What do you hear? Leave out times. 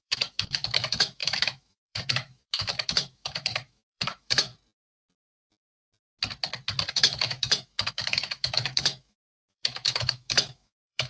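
Typing on a computer keyboard in quick runs of keystrokes.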